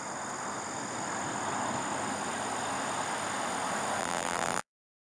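Steady rushing noise of traffic on a nearby highway, swelling slightly about one and a half seconds in, with a thin high drone of insects over it. It cuts off suddenly about four and a half seconds in.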